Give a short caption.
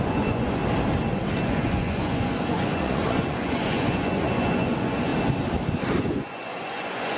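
Jet aircraft on an airport ramp: a steady engine whine over a hissing rush.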